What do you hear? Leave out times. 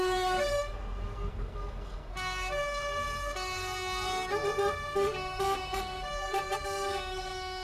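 Truck air horns sounding loudly in long held notes that step up and down in pitch like a tune, with short breaks, over the low rumble of passing diesel trucks.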